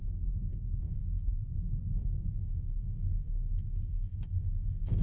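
Car driving, heard from inside the cabin: a steady, low rumble of engine and tyres on the road. A few sharp clicks and knocks come near the end.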